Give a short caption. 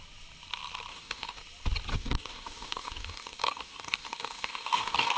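Firehose nozzle spraying water, with the spray splashing onto a wet helmet camera as a crackling, pattering hiss.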